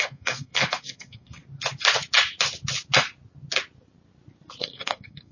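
A deck of tarot cards being shuffled by hand: a quick run of short swishing strokes, about three or four a second, stopping about three and a half seconds in, with a few fainter ones near the end.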